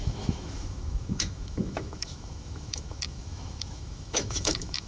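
Metal brake hardware clicking and clinking as the parking-brake link and shoes of a 1963 Chevy C20 heavy-duty rear drum brake are worked into position by hand: about eight sharp ticks, the loudest about a second in and about four seconds in, over a low rumble.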